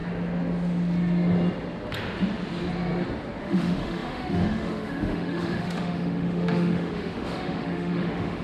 Altstadt, Frankfurt am Main, Deutschland - Frankfurt, Schirn, art hall, video works
Inside the Schirn Kunsthalle during the Yoko Ono exhibition. The sound of two video works that are presented parallel in a small, seperated space of the exhibition. Also to be heard the sound of visitors entering and leaving the space.
soundmap d - topographic field recordings, social ambiences and art places